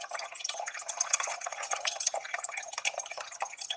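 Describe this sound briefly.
A thin stream of water pouring from a Coleman Packaway kettle's spout, trickling and splashing into a metal Snow Peak mug while the pour is moved in a circle.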